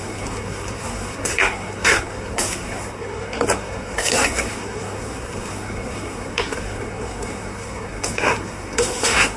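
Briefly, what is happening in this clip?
A spatula stirring cauliflower curry in a nonstick pan.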